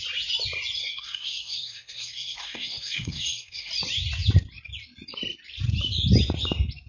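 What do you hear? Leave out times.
Many small birds chirping and twittering busily, with short pauses. Dull low thumps come and go underneath.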